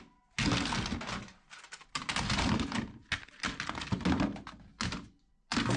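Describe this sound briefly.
Hard plastic toy guns and other plastic toys clattering as they are dropped onto a pile in a plastic storage bin, in a run of irregular bursts of rattling knocks with short pauses between them.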